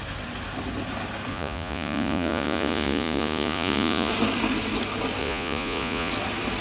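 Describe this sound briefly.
N gauge model train running along the track.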